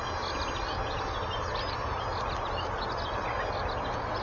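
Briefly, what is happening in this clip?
Steady outdoor background hiss with many faint, high, wavering chirps from small creatures.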